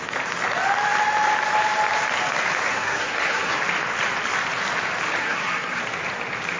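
Audience applauding, swelling about half a second in and slowly easing off. One drawn-out call rises and then holds a steady pitch for under two seconds over the clapping.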